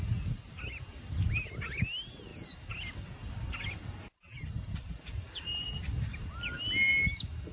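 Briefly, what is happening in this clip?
Scarlet-headed blackbird (cardeal-do-banhado) singing: clear whistled notes and quick rising slurs over a low rumble.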